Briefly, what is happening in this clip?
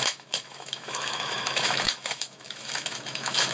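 Plastic wrapping crinkling around a rolled diamond-painting canvas as it is handled and pulled open.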